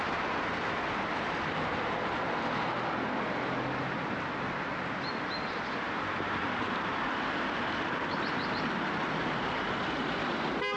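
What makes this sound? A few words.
traffic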